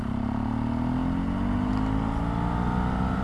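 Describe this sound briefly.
BMW R1200GS flat-twin boxer engine under way, its revs rising and falling, with wind noise.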